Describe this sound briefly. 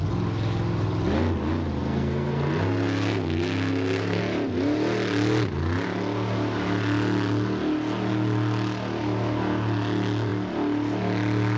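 Monster truck engine revving hard, its pitch climbing and falling as the throttle is worked.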